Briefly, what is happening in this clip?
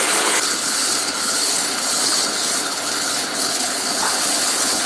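Industrial hose-building lathe running as it spirals wire and wraps tape onto a hose.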